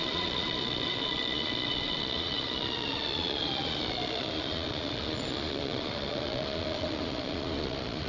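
MRT Blue Line electric metro train's motors whining, steady for about three seconds and then falling in pitch as the train slows into the station.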